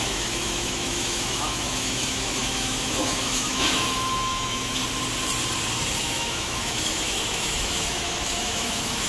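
Steady mechanical running noise: an even hum and hiss that holds without change.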